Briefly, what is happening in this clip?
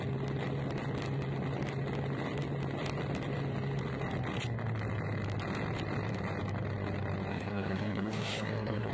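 Formula 1 tunnel boat's outboard racing engine running flat out, heard onboard over heavy wind and water rush. Its pitch steps down and back up a few times.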